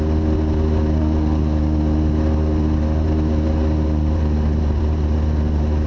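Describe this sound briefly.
Light aircraft's piston engine and propeller droning steadily, heard from inside the cabin.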